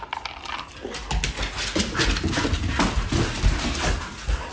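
Dry kibble rattling in a plastic bin at first, then two dogs scrambling and playing on a hardwood floor: quick, irregular paw thumps and claw clicks.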